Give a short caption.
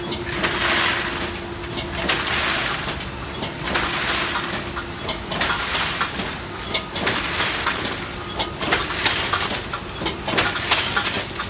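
1978 Bobst SP 1260 E platen die cutter running.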